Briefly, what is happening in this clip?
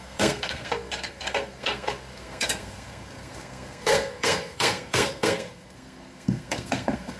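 Sharp metal knocks from a tool tapping on a Paloma gas water heater's metal valve assembly.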